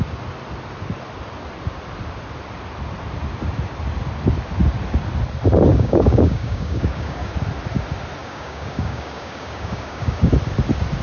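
Wind buffeting the microphone in gusts over a steady faint rush. The gusts are strongest about five and a half seconds in and again over the last few seconds.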